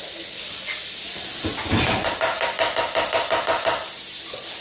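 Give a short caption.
Metal spoon scraping and clinking against a stainless steel mixing bowl in quick repeated strokes, the bowl ringing, as the last of the muffin batter is scooped out.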